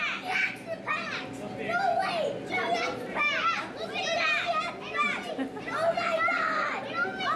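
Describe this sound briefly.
Several children talking and calling out at once, their high voices overlapping throughout.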